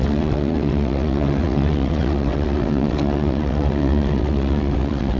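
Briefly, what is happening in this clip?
Steady drone of propeller-driven aircraft engines, with no sudden events.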